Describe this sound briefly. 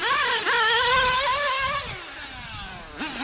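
Nitro engines of 1/8-scale GT radio-controlled cars racing on a track, revving up in rising whines on the straights and dropping back for the corners, over and over.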